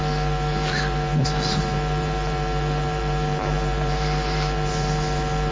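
Steady electrical mains hum, a stack of evenly spaced tones, with a few faint knocks.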